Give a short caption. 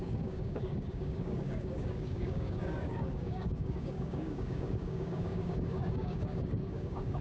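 Steady rumble with a constant mechanical hum inside a Komagatake Ropeway aerial tramway cabin as it runs downhill along its cables.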